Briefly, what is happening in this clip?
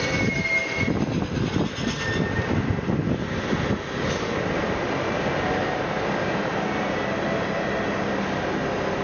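Budd Universal Transit Vehicle subway train moving along the platform.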